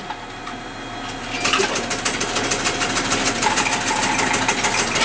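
Rapid, steady mechanical clattering, like a small machine running, starts about one and a half seconds in inside a standing diesel railcar.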